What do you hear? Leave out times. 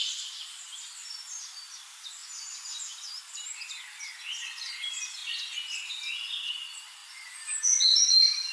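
Birds chirping and singing, many short calls overlapping, with several louder spells and quieter stretches between.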